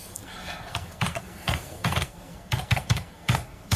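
Computer keyboard keys clicking as a password is typed: about ten keystrokes at an uneven pace, starting about a second in.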